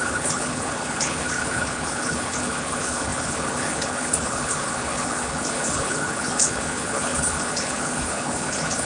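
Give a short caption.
SARO heavy-duty engine lathe running with a long steel roll in its chuck.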